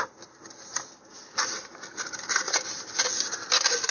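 Handling noise from a cardboard rocket coupler and body tube: a loud knock just after the start, then scattered light knocks and rubbing scrapes as the coupler is picked up and pushed into the tube.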